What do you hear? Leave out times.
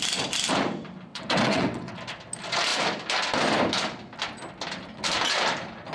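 Heavy steel chain and load-binder hooks rattling and clanking in repeated bursts as the binder is released and unhooked from the chain.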